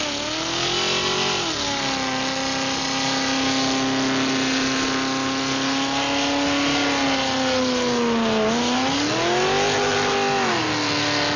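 Dodge Charger police car's engine revving hard and held at high revs during a burnout, its rear tyres spinning on the asphalt. The revs dip and climb again a few times, settling lower about a second in and again near the end.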